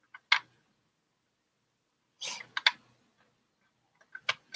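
A few faint, scattered clicks, bunched more thickly near the end, with a short breathy hiss about two and a half seconds in and dead silence between them.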